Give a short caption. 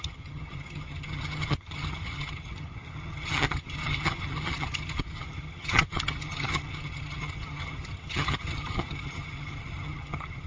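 Downhill mountain bike rattling and jolting over rough rocky ground.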